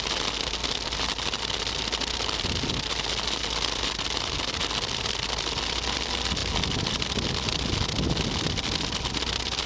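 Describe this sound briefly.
Motorcycle engine running at low speed under a constant rushing noise.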